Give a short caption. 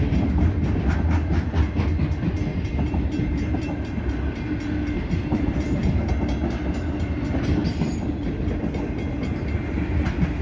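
Loaded freight train cars rolling past at close range: a steady rumble of wheels on rail with a continuous clickety-clack of wheels over the rail joints.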